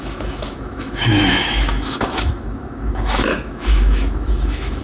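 Sheets of paper being slid and shifted on a desk: a few short rustles and light taps, the two loudest about a second in and about three and a half seconds in.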